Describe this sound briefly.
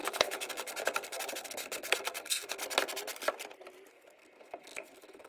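Ratchet wrench clicking in several bursts as bolts are run in.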